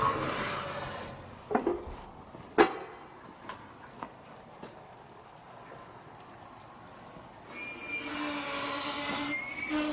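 Rain falling and dripping, heard as a steady crackle of small ticks, with two sharp knocks about one and a half and two and a half seconds in. For the last few seconds a louder rushing hiss rises over it, carrying a faint steady whine.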